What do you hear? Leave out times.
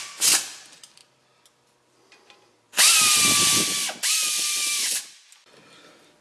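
Cordless electric ratchet spinning in the front brake caliper bolts in three bursts.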